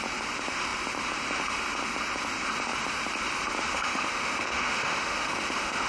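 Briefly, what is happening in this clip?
Steady hiss with dense fine crackling: the background noise of the lecture recording during a pause in speech.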